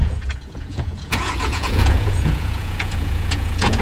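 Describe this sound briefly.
Ford Transit truck's diesel engine starting and running with a steady low rumble.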